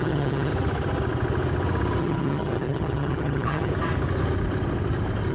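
Motorcycle engine running steadily while riding, with an even low pulsing, and two short clicks a little before four seconds in.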